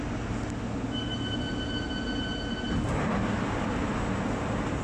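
London Underground District line train running, heard from inside the carriage as a steady rumble. A steady high tone sounds for about two seconds in the middle, the rumble grows a little louder about three seconds in, and a loud sudden burst of noise comes right at the end.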